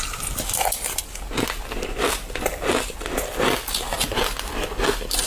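Crushed ice being chewed close to a lapel microphone: a run of crisp, irregular crunches, about two a second.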